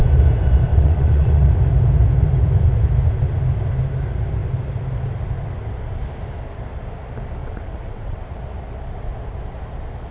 Alexanderplatz - Staircase
Staircase near Berlin Alexanderplatz. Quite windy. Aporee Workshop CTM.
Berlin, Germany